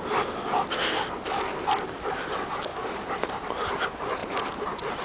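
Large long-haired dog panting hard after running, a quick run of short breathy puffs.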